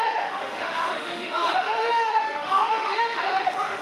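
Several voices calling and shouting over one another, as of soccer players talking across the pitch during play, with no single clear speaker.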